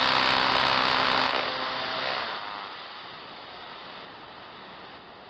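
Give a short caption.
E-flite Apprentice RC trainer plane's electric motor and propeller, heard from on board: a faint whine that dips and rises in pitch at low throttle.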